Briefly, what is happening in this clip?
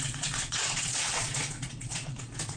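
Trading cards and a foil card-pack wrapper being handled: scattered light clicks and taps.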